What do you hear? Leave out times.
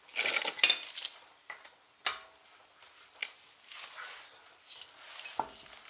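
Metal lug bolts clinking and rattling as they are handled and threaded by hand into a car's alloy wheel hub.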